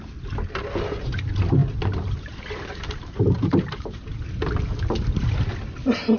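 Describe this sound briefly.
Knocks and thumps in a small open fishing boat as fish and net are handled in the hull, over a steady low rumble; it begins after a moment of silence.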